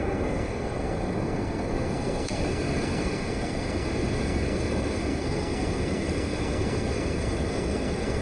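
Steady rush of water pouring over a river spillway, with one sharp click about two seconds in.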